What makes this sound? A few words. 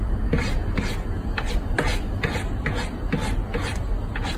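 cat scratching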